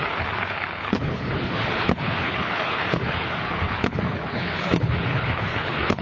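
Fireworks display with aerial shells firing and bursting in quick succession: a continuous dense rumble with a sharp bang about once a second.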